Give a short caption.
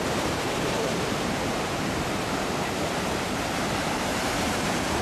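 Ocean surf breaking and washing against a rocky lava shoreline, a steady rushing noise with no distinct crashes.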